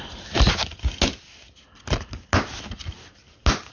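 Hard plastic DVD case being handled and closed: several sharp plastic clicks and knocks, with light rustling between them.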